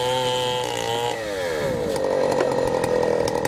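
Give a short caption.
Two-stroke petrol chainsaw running throughout.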